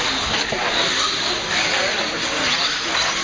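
Electric 1/10-scale 2WD RC buggies running on an indoor dirt track: a steady wash of motor and tyre noise, with faint background voices.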